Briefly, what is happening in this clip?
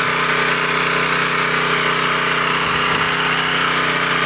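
Walk-behind rotary tiller's small engine running steadily under load as it churns garden soil. It grows gradually louder as the tiller comes closer.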